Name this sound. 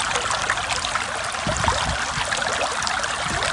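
aquarium water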